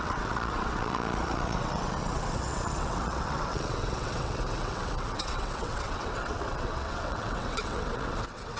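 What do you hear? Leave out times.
Heavy sand-hauling dump trucks driving past: a steady low engine rumble with road and tyre noise.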